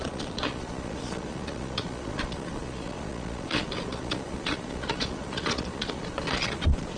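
Plastic clips of a Dell laptop's palm rest clicking and snapping as the panel is pried loose by hand: scattered small clicks, a sharp snap about three and a half seconds in, and a cluster of clicks with a dull thump near the end.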